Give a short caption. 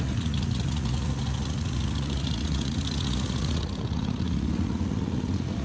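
Several motorcycle engines idling and pulling away one after another, a steady low engine drone.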